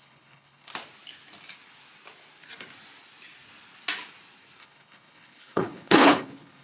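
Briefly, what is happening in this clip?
Scattered sharp clicks and knocks of hands working on a stripped microwave's wiring and parts while cutting off tie wraps.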